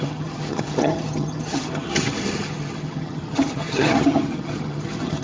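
Scattered light knocks, taps and rustles of PVC pipe and fittings being handled and pushed together, the sharpest knock about half a second in.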